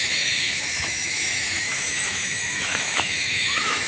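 Steady high-pitched hiss of insects in the surrounding trees and undergrowth, with a few faint clicks and a short faint bird chirp near the end.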